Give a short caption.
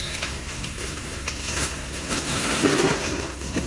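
Loose material poured from a woven sack into a rusty metal bucket: a few knocks as the bucket is handled.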